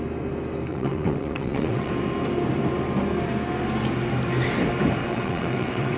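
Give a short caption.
Konica Minolta office copier running a single-colour red copy job: a steady mechanical hum with a few clicks as it scans the original.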